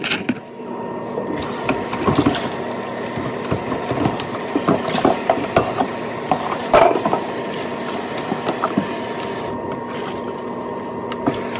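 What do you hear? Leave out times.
Tap water running into a kitchen sink while dishes are washed by hand, with dishes clinking and knocking against each other or the sink now and then, a handful of the knocks louder than the rest.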